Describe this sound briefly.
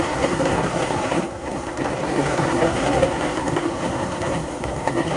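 Motor-driven meat grinder running steadily.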